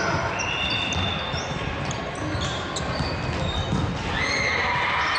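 Play on an indoor hard court: shoes squeaking in short high chirps and the knock of a bouncing ball, over echoing crowd voices that swell about four seconds in.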